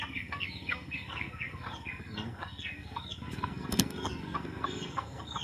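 Domestic chicks peeping in a stream of short, falling cheeps while a hen clucks low, her clucking growing stronger from about halfway through. One sharp knock sounds a little after the middle.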